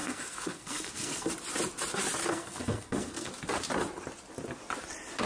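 Paper instruction sheets and a cardboard box being handled and opened, rustling with irregular small knocks and clicks, and a sharper knock near the end.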